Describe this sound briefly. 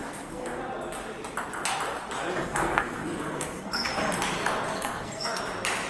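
Table tennis balls clicking off paddles and tables in rallies, the near table's hits mixed with the irregular pinging of balls from many other tables in a large hall. Voices chatter in the background.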